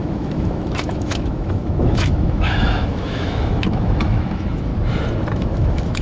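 Wind buffeting the microphone as a steady low rumble, over a scatter of sharp clicks and clacks as mussel shells knock and scrape together while gloved hands twist mussels off a cluster on a rock.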